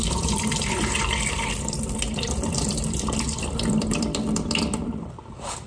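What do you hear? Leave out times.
Water splashing into a stainless steel sink as glutinous rice is rinsed in a steel pot and the rinse water is poured off.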